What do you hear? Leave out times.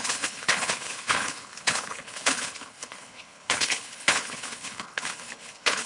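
Machete chopping through a bundle of green leaf stalks.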